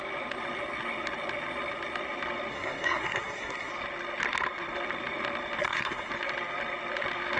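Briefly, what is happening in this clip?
Steady riding noise from a bicycle-mounted camera: road and wind noise with rattling.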